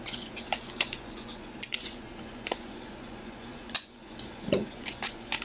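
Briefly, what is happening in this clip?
Trading cards in plastic sleeves and hard toploaders being handled and set down on a tabletop: a string of light, irregular plastic clicks, taps and small scrapes.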